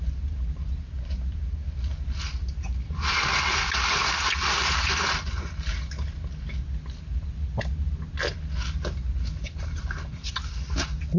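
Drink slurped through a wide straw for about two seconds, followed by scattered small clicks and wet mouth sounds of chewing popping boba (strawberry bursting bubbles). A steady low hum runs underneath, and a short exclaimed 'whoa' comes near the end.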